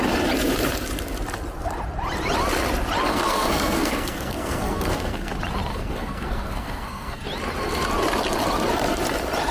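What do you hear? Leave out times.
Traxxas Rustler 4x4 VXL RC stadium truck driving hard on loose gravel, its brushless motor whining up and down. Gravel crunches and sprays under the tyres in about five louder passes.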